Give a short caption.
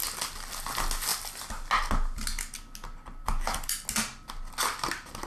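Irregular crinkling and rustling of plastic and cardboard packaging as a hockey card hobby box is handled and opened, with sharp crackles and light taps among the rustle.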